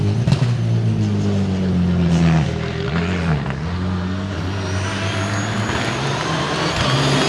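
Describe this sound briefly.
Rally car engines revving hard.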